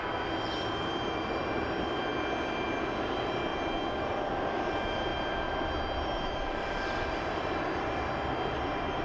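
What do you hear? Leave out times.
Airbus A330-300's Rolls-Royce Trent 700 jet engines running as the airliner touches down and rolls out on the runway: a steady rumble with a whine of several steady high tones over it.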